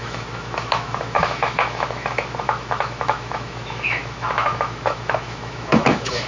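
Irregular small clicks and taps of hands handling things on a tabletop, with two louder knocks close together near the end, over a low steady hum.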